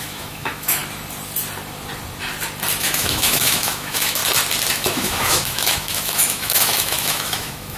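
Two Staffordshire bull terriers, an adult and a pup, play fighting: scuffling and mouthing at each other, with scattered clicks, growing louder about two and a half seconds in and with one sharp click near the end.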